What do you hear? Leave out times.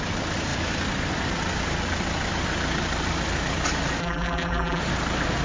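Steady traffic noise mixed with rain hiss, slowly growing louder.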